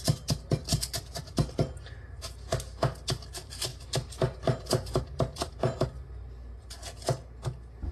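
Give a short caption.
A meat grinder's food pusher tapping graham cracker crumbs down into the paper-lined cups of a metal muffin pan.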